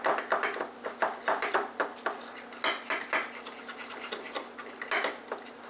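A fork clinking and scraping against a small ceramic bowl as it stirs butter, egg and flax meal into a batter: irregular taps, a few a second, with a short lull about three and a half seconds in.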